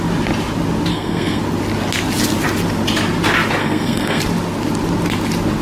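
Toenail nippers cutting a thick, fungus-infected toenail: two sharp snips about three seconds apart, with faint scratchy sounds between.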